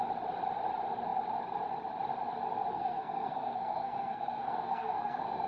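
Driverless metro train running through a tunnel, heard from inside the front car: a loud, steady running noise with a strong mid-pitched hum that doesn't change.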